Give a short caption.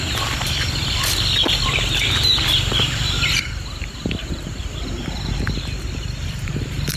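Outdoor rural ambience.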